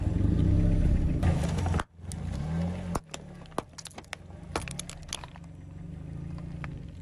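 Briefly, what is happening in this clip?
A car creeping forward, its engine running low with brief revs, as its tyre crushes objects on asphalt. First comes a drink can, with a burst of crunching and cracking. Later a pudding cup squashes.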